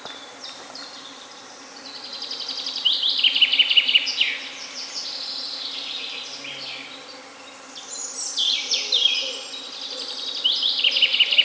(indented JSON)
{
  "title": "Alaušai, Lithuania, forest soundscape",
  "date": "2022-06-13 15:40:00",
  "description": "grand mosquitos chorus on the second plane...",
  "latitude": "55.63",
  "longitude": "25.72",
  "altitude": "160",
  "timezone": "Europe/Vilnius"
}